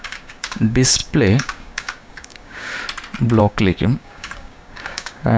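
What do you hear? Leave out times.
Typing on a computer keyboard: a scattered, irregular run of keystroke clicks.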